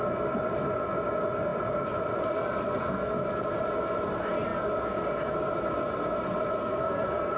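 Tram running steadily along the track, heard from inside the driver's cab: a constant rumble with a steady whine from the drive, and a few light clicks.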